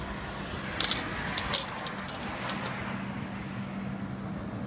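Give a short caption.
Sharp metallic clicks and clinks of parts being handled and fitted on an elebia lifting hook's clutch assembly.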